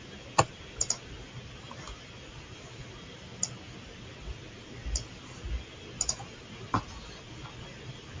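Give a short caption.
Computer mouse clicking: a series of short, sharp clicks at irregular intervals, two of them quick double-clicks, over faint room tone.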